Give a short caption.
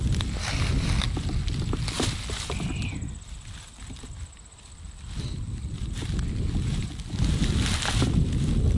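Footsteps and handling crackling through dry corn stubble in scattered sharp crunches, over a low, gusting rumble of wind on the microphone.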